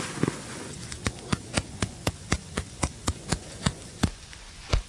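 A series of sharp taps on a tool in a snow pit, about four a second at first, then slower and louder near the end. This is the pattern of the taps in an extended column test of snowpack stability.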